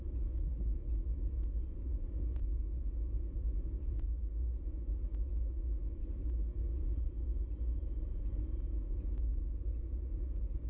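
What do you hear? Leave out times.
Wind buffeting the microphone of an action camera on a moving bicycle: a loud, steady low rumble with a faint steady high hiss above it and a few faint clicks.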